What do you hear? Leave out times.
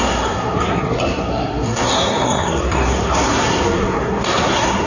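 Badminton rackets striking a shuttlecock during a doubles rally.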